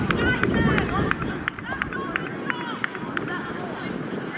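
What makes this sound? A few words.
wind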